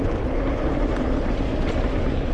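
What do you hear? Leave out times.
Electric mountain bike ridden down a dirt jump trail: a continuous rush of tyre and wind noise with scattered knocks and rattles, over a steady hum.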